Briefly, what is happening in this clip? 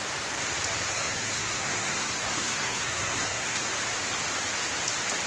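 Heavy rain pouring down on a street, a steady, even hiss.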